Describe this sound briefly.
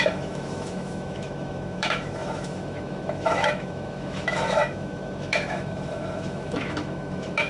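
Chopped vegetables being scraped off a wooden chopping board into a bowl.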